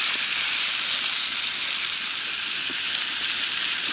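Steady hiss of a pot of salted water boiling for cooking yabbies.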